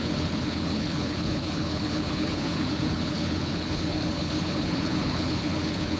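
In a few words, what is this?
car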